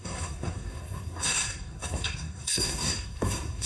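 A few scattered light clinks and knocks of metal hand tools being handled, over a faint steady low hum.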